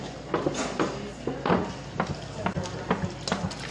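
Whole milk glugging out of an upturned plastic gallon jug into a galvanized trash can full of crushed Oreos and ice cream, in irregular gulps about two or three a second.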